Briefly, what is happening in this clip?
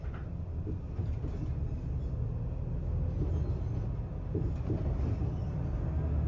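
Scania L94UB city bus heard from inside the cabin while driving.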